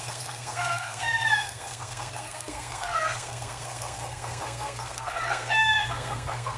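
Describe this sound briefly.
Chickens calling off-camera.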